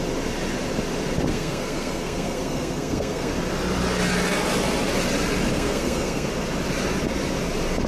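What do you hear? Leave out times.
Road traffic heard from inside a car crawling in a queue: a steady hum of engines and tyres.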